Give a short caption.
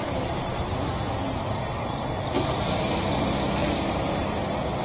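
Low, steady rumble of an approaching CC201 diesel-electric locomotive heard from a distance, with faint bird chirps over it.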